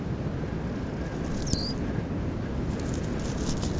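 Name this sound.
buzzard chick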